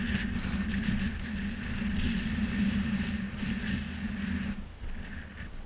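Wind rushing over an outdoor microphone, with a steady low hum underneath and a slight lull about four and a half seconds in.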